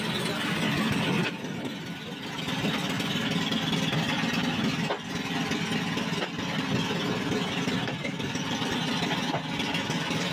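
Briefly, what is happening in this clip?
Fishing boat engine running steadily, with water splashing and churning as a netful of fish thrashes at the surface alongside.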